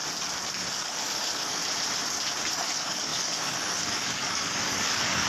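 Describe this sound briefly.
Heavy rain pouring onto a wet road and puddles, an even hiss of countless drops.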